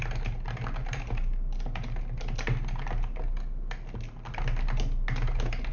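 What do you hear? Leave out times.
Typing on a computer keyboard: a quick, irregular run of keystrokes as a sentence is typed.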